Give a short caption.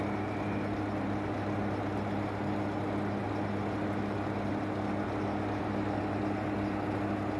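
Class 45 diesel-electric locomotive's Sulzer 12-cylinder diesel engine idling steadily: a loud, constant low drone with an unchanging hum.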